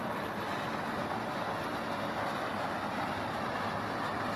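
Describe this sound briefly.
Claas Mercator 75 combine harvester: the engine runs low.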